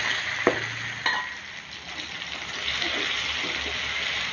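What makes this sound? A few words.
frying food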